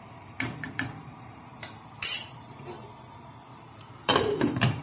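A few light knocks of a wooden spoon against a metal saucepan, then a glass pot lid set down onto the pan with a short clatter about four seconds in.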